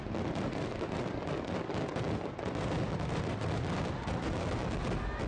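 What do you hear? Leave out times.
Aerial firework shells bursting in a rapid, unbroken barrage, the bangs overlapping so closely that they merge into one continuous loud rumble: the massed finale of a fireworks display.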